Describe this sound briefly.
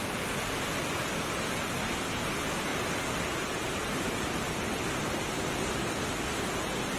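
Large waterfall plunging into its pool, a loud, steady rush of falling water and spray with no let-up.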